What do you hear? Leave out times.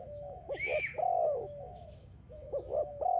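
Spotted dove cooing over and over, in phrases of low arched coos.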